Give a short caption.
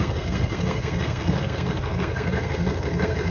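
Stuart Turner Swan twin-cylinder model marine steam engine running steadily on compressed air, with a fast, even mechanical beat.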